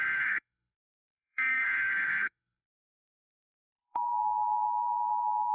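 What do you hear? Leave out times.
Emergency Alert System SAME header.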